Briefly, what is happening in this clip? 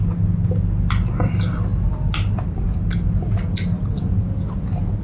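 Close-up mouth sounds of a person eating: chewing and biting with many sharp, wet clicks and smacks over a steady low hum.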